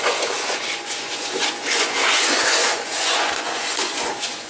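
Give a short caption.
Rubbing and rustling of hands handling things.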